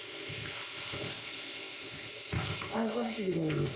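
A metal ladle stirring pani puri water in an aluminium pot over a steady hiss, with one sharp clink of the ladle against the pot about two and a half seconds in.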